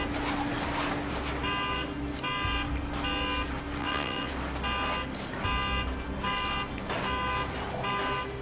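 Car alarm beeping in a steady repeating pattern, about two beeps a second, over a low rumble.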